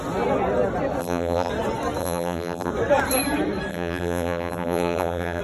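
Spectators in a crowd chattering, many voices talking over one another at once.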